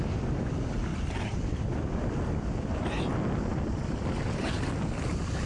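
Wind buffeting the microphone over sea water splashing and lapping around a dog wading through the shallows, with a few brief splashes.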